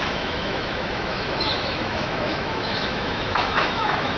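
Steady city background noise heard over rooftops, with a few faint high chirps and two short sharp sounds about three and a half seconds in.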